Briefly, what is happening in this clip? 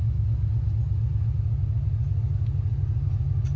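Engines of a 47 m Heesen motor yacht idling while she is moored stern-to, a loud, steady deep rumble that does not change.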